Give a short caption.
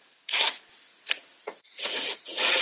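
Makita cordless impact driver running in short spells to drive bolts, amid clinks and taps of a steel bracket being handled against the metal frame.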